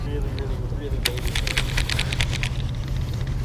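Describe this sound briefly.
A cast with a baitcasting rod and reel.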